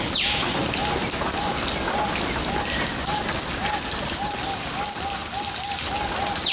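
Rainforest birds calling: a low call repeated three or four times a second throughout, with higher falling chirps and whistles over it and a long steady whistle near the end.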